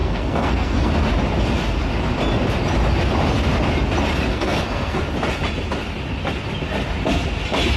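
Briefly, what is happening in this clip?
Green Line Express passenger coaches' wheels running at speed on the track, a steady low rumble broken by quick, irregular clicks and clatter as they pass over rail joints and points. Heard from an open coach window, so the rumble is loud and close.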